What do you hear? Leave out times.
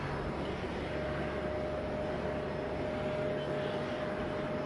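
Jet airliner noise on the apron: a steady whine over a low rumble.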